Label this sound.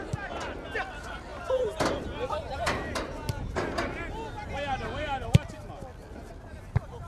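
shouting voices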